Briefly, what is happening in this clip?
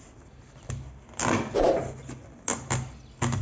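Objects being handled.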